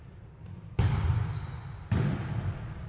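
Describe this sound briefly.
Volleyball being struck during a rally.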